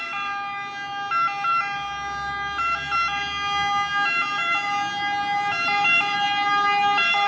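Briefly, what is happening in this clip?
Two-tone sirens of Italian fire engines, a Ford Ranger wildfire pickup and a Mercedes-Benz Actros pumper, sounding continuously as the trucks pull out, the alternating pitches of more than one siren overlapping.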